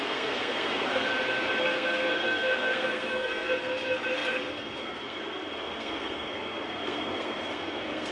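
Hong Kong MTR subway train running in an underground station: a steady rush of noise with a high whine that holds for a few seconds and stops about halfway through, after which the rush goes on a little quieter.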